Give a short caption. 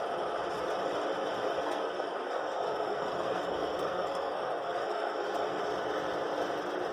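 Kato 250-ton mobile crane's diesel engine running steadily while the crane works its boom.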